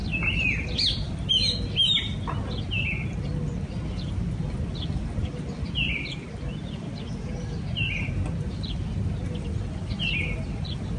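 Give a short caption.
Small birds chirping at dawn.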